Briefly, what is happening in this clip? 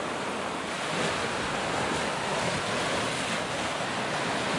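Ocean surf: small waves breaking and washing up a sandy beach, a steady rush of water that swells slightly now and then.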